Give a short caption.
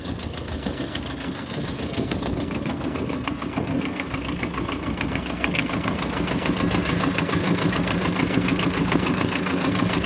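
A wooden motorboat under way: water rushes and splashes along the hull.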